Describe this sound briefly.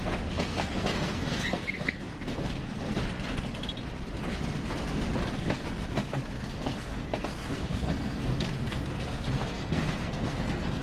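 Slow freight train rolling past at close range: a steady rumble of steel wheels on rail, with clicking and clacking as the cars' wheels cross the rail joints.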